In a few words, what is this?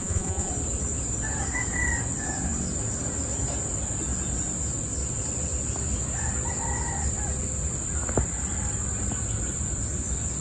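rooster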